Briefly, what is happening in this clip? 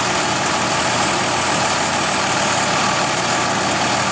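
Heavy truck engines running steadily while backup alarms beep.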